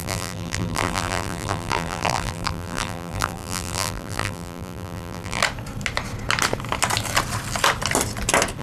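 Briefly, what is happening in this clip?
Small die-cast toy cars being handled, with many sharp clicks and clacks as they are picked up and set down, mixed with crinkling and rustling of packaging.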